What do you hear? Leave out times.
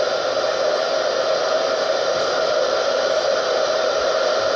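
Steady whooshing, fan-like noise that grows slowly louder.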